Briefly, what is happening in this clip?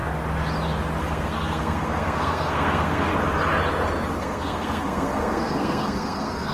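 Songbirds chirping and calling.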